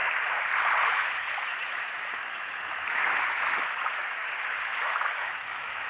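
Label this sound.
waves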